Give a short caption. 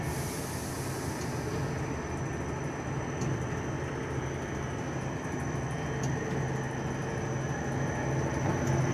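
Prawn cracker production line machinery running: a steady low mechanical hum with a thin high whine above it and occasional light clicks, as the dough extruder pushes out strands of cracker dough.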